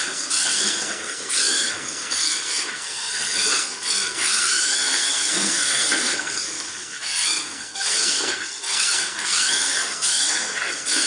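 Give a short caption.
Kyosho Mini-Z electric RC car driving laps: its small electric motor whines, rising and falling in pitch as the throttle is worked, with frequent clicks and taps throughout.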